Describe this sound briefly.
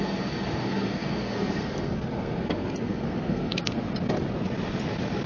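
Manual metal lathe running, spinning a drill-rod alignment pin in its three-jaw chuck while a tool bit cuts it.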